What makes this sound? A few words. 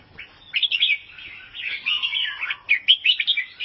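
bulbul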